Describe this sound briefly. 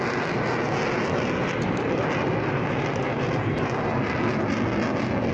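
Spanish Air Force F-18 Hornet fighter jet in flight, its twin turbofan engines making a loud, steady jet noise.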